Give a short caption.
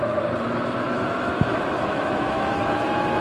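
Sur-Ron X electric dirt bike under way. Its motor whine glides up and down in pitch as the bike speeds up and slows, over tyre hiss on wet pavement.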